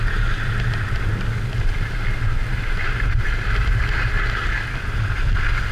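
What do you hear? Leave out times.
Skis hissing and scraping over packed snow during a downhill run, the sound swelling and fading, over a continuous low rumble of wind on the action camera's microphone.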